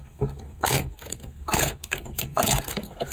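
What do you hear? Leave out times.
Hands squeezing and kneading slime, giving a dense run of wet crackles and pops. The sound changes abruptly a few times as one clip gives way to the next.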